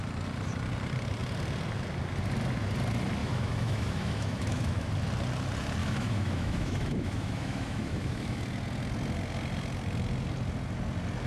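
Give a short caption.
ATV engines running steadily, a constant low engine hum, over a steady rush of noise from the riders splashing through the river.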